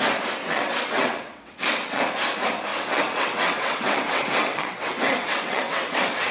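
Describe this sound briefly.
Back saw cutting across a piece of wood held on a bench hook, in steady rhythmic push-pull strokes.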